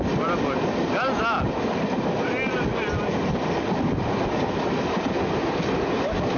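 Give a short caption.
Express passenger train running at speed, heard from inside the coach: a steady loud rumble of wheels on the rails.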